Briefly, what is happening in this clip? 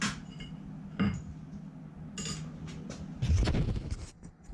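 Handling noise as the camera is moved and a hand takes hold of the flat lap's plastic splash pan.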